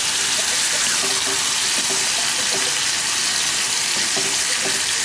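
Marinated quail pieces sizzling in hot coconut oil in a frying pan: a steady, even hiss as the pieces are laid in and moved about with a spatula.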